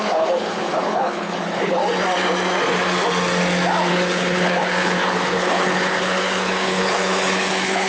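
Bomber-class stock car engines running laps around a short oval, a steady engine drone with one car coming past close near the end.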